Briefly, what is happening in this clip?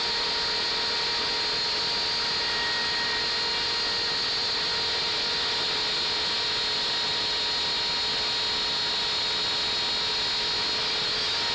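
Small power tool motor running steadily at constant speed, a loud, even whine with no change in pitch.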